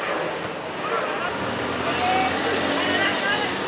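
Distant shouts of players calling across an outdoor football pitch, over a steady low engine hum from a vehicle that grows stronger partway through.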